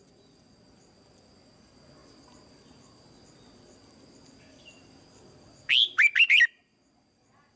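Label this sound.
bulbul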